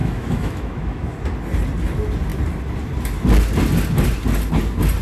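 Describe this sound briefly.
Cologne Stadtbahn light-rail car running along street tracks, heard from inside the car.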